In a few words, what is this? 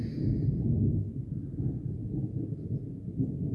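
thunder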